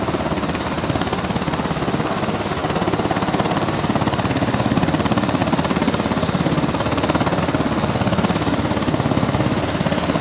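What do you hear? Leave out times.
UH-60 Black Hawk helicopter running on the ground with its main rotor turning: a steady turbine and rotor noise.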